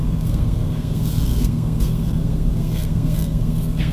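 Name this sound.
razor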